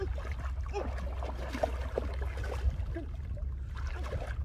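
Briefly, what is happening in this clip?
Shallow muddy floodwater splashing, sloshing and dripping as a person wades through it and works his hands in it to haul up a hooked fish.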